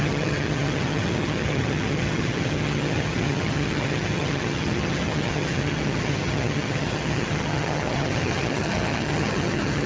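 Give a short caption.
Steady rushing noise of ocean surf and wind, unbroken and even throughout.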